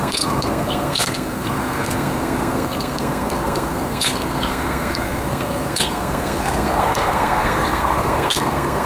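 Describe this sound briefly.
Sparks struck onto tinder with a BSA Hotspark fire starter.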